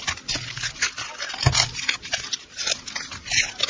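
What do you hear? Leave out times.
Self-adhesive postage stamps peeled off a roll and pressed onto plastic bubble mailers: scattered quiet clicks, crinkles and taps of paper and plastic being handled.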